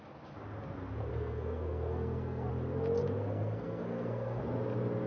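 Diesel locomotive engine running with a low, steady drone that comes in about half a second in and grows louder.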